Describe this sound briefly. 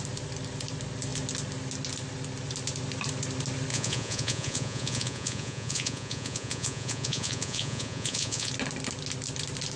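Hot oil sizzling in a small frying pan as mustard seeds, urad dal and dried red chillies fry for a tempering, with frequent sharp pops and crackles throughout.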